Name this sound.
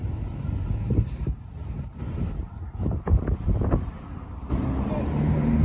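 truck engine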